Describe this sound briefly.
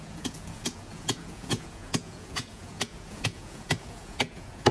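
Meat cleaver chopping a leg of mutton on a wooden butcher's block.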